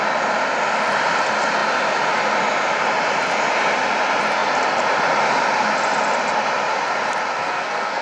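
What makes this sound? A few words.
jet engine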